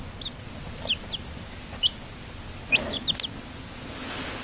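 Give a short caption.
Baby showgirl silkie chick peeping: short, high peeps scattered throughout, some in quick runs of three or four.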